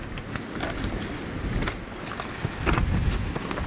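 Storm wind buffeting the microphone in a deep low rumble, with several short scrapes and crackles scattered through.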